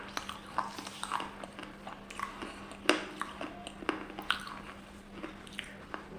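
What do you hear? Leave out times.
Close-up mouth sounds of a person chewing and biting, irregular small crunches and lip clicks picked up by a clip-on microphone, over a steady low hum.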